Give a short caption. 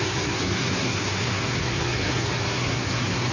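Steady hum of a small motor, several low tones held level.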